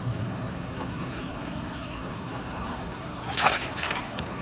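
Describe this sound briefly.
A puppy pawing and splashing in a shallow plastic kiddie pool: irregular splashes and sloshing water.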